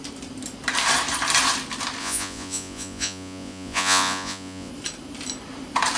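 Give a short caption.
Crumble topping pinched by hand from a small stainless steel bowl and sprinkled onto desserts in glasses: quiet rustling scrapes in a few short spells, with light clicks of the metal bowl.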